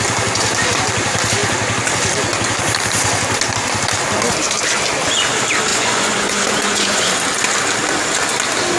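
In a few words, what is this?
engine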